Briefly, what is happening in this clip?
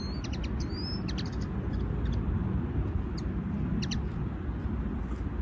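Small songbirds giving scattered short, high chirps.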